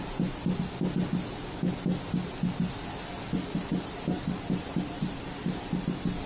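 Marker pen writing on a whiteboard: an irregular string of short, soft, low taps and strokes, several a second, as figures are written out.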